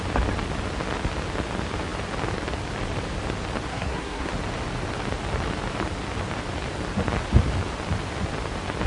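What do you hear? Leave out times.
Steady hiss of an early sound-film soundtrack.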